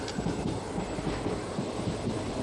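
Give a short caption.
Indian Railways passenger coach running along the line, heard from beside the coach: a steady rumble and clatter of the wheels on the rails with many short knocks, over rushing air.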